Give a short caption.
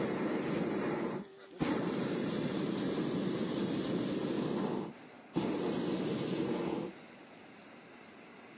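Hot-air balloon's propane burner firing overhead in three loud blasts, each starting and stopping abruptly.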